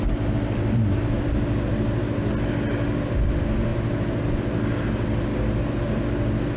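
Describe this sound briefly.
A steady machine hum with a few fixed tones runs throughout. Over it come a few soft, brief taps and knocks from small wooden model parts being handled and pinned.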